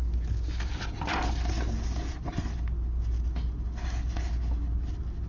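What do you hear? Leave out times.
A printed paper sheet being handled and moved about.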